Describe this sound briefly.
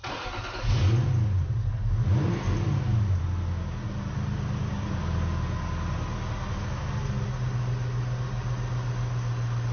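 Lexus 1UZ-FE V8 cranking briefly on the starter.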